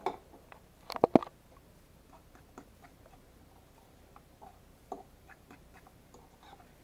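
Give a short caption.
A metal fork stirring an egg, cream and grated-cheese mixture in a bowl, scraping and tapping against the bowl in scattered light clicks.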